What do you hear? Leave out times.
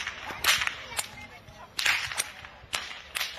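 Long-lashed herdsman's whips (karikás ostor) cracked over and over, sharp loud cracks coming in quick runs of two to five, with short pauses between the runs.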